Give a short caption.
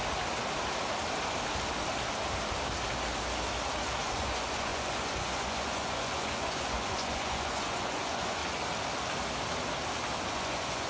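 Heavy tropical downpour pouring steadily onto garden leaves and waterlogged ground, an even, unbroken hiss of rain.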